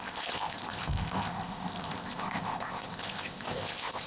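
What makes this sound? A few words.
dog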